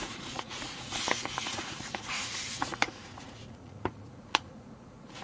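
Soft rustling of a paper cross stitch chart being handled, with several light, sharp clicks scattered through it and a faint steady low hum underneath.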